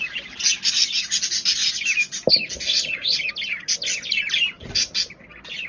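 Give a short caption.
Budgerigars chattering and warbling: a fast, high, continuous twittering of chirps, broken by a few short lulls.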